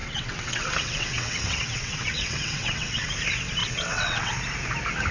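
A pen of Brahma chicks peeping, many short high cheeps overlapping without pause, over a steady low hum.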